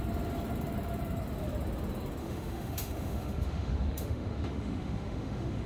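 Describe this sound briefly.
Steady low rumble of city street traffic, with three faint sharp clicks.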